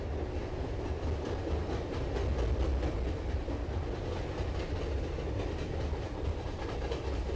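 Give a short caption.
Norfolk Southern freight train's cars rolling steadily across a steel girder bridge.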